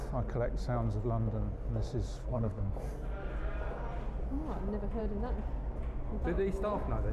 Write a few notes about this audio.
One of the consequences of the war on terror and resulting security paranoia as it effected recordists, photographers, film makers and even some tourists in the UK. This law was repealed in 2010 after it had been declared a breach of human rights by the European Court of Human Rights. Today recording in London is being restricted by the increasing privatisation of what was once public space and one has to deal with security guards of buildings and other premises.